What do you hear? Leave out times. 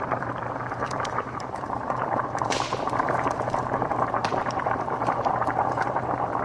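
A cauldron of liquid bubbling steadily, with a few sharper pops breaking through and a steady low hum beneath.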